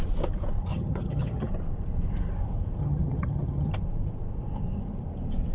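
Steady low rumble of a moving car heard from inside the cabin: engine and road noise, with a few small clicks or knocks.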